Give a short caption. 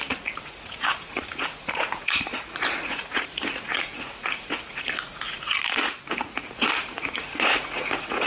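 Close-miked chewing of loaded tortilla-chip nachos.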